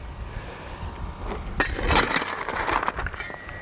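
Steel shovel blade scraping and scooping broken rock and gravelly dirt off bedrock, with rock chips clinking. The blade strikes sharply just under two seconds in, starting the loudest gritty scrape.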